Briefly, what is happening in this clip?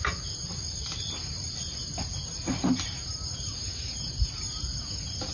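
Crickets chirping in a steady chorus.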